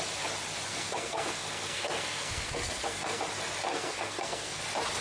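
Grated carrots sizzling in hot ghee in a steel kadai over a high gas flame, with irregular scrapes and knocks of a spatula stirring them against the pan.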